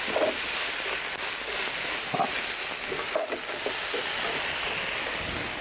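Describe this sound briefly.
Food frying in hot oil.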